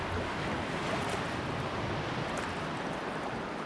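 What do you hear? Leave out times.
Sea water washing and splashing around a 10 ft fishing kayak.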